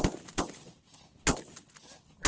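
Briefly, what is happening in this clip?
Volley of shotgun blasts, about six shots fired at irregular intervals into a landing flock of Canada geese.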